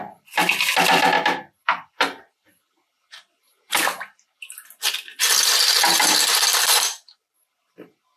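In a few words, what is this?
metal parts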